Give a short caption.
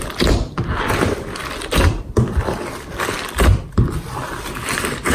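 Hands kneading and stretching glossy slime mixed with clay and glitter, giving off irregular sticky squelches and crackling pops.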